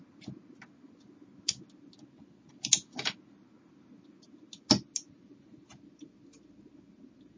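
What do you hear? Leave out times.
Small clicks, taps and scrapes of a jeweller's screwdriver and fingers working on the plastic and metal parts of a CD changer's optical pickup mechanism while glue is cleaned off and a little cover is removed.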